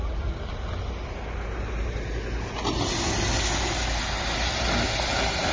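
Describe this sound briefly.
Forward moving aggregate spreader machinery running with a low engine hum.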